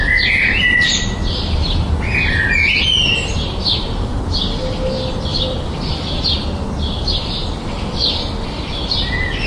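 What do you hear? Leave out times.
Birds chirping.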